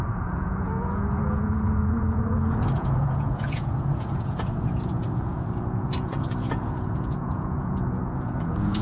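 A steady low motor hum whose pitch shifts a little about two and a half seconds in and again near the end, with scattered small clicks over it.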